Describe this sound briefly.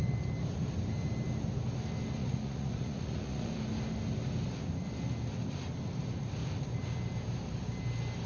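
Truck engine running steadily from inside the cab while driving on a rain-soaked road, with a hiss of tyres and rain under it. A faint, evenly repeating high beep sounds through much of it.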